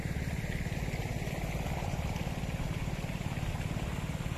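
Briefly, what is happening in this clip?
Small engine of an irrigation water pump running steadily, a low, even chugging.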